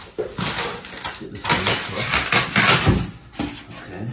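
Packaging being handled and pulled apart by hand: a quick, irregular run of crinkles, rustles and clicks.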